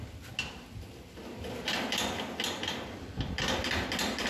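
Hand working the latch of a locked sheet-metal gate: a quick run of metallic clicks, knocks and rattles starting about two seconds in, as the gate stays shut.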